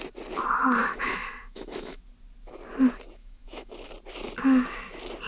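Bamboo ear pick scratching and rustling in the ear close to the microphone, in irregular crackly strokes, with three brief louder breathy sounds about a second, three seconds and nearly five seconds in.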